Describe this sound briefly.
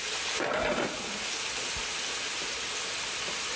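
Onions and bell peppers sizzling steadily in a skillet.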